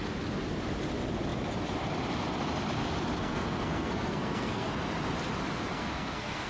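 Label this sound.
ocean waves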